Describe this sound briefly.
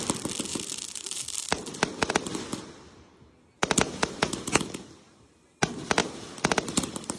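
Fireworks finale: rapid volleys of launches and bursts with dense crackling, coming in waves.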